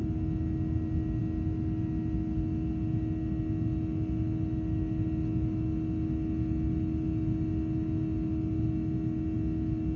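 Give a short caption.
Boeing 737-800's CFM56-7B turbofan engines at takeoff thrust, heard from inside the cabin: a loud steady roar over a steady hum.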